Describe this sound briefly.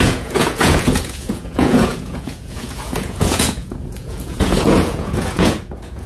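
Cardboard packaging being handled: a toy truck's retail box worked out of a shipping box and its cardboard display tray slid out.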